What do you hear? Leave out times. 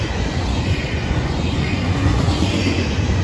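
Florida East Coast intermodal freight cars rolling past at close range: a steady rumble and clatter of steel wheels on rail, with faint high wheel squeals coming and going.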